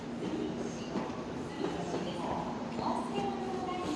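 Electric commuter train at a station platform: a steady hum under continuous station noise, with a brief higher tone in the second half.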